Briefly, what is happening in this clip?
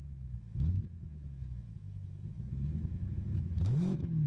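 BMW E60 550i's 4.8-litre V8 heard at the exhaust tips, idling with a deep, steady note and revved in several short throttle blips.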